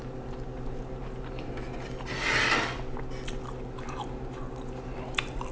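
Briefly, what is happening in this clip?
Close-miked chewing with the mouth closed, with many small wet clicks spread through, over a steady low hum.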